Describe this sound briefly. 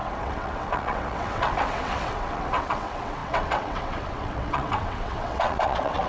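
A JNR-era diesel railcar approaching along the track.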